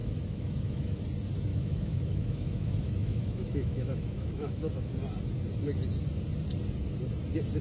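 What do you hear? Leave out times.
Steady low rumble of a vehicle's engine and tyres heard from inside the cab while driving on a rough dirt road.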